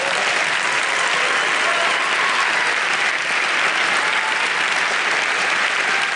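Audience applauding steadily in a hall, cut off suddenly near the end.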